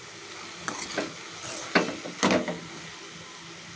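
Amaranth leaves stir-frying in a metal kadai: a utensil scraping the pan in four or so quick strokes in the first few seconds, over a faint steady sizzle, as chili powder and turmeric are mixed in.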